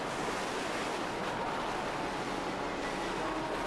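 Steady rush of wind and water, with waves washing.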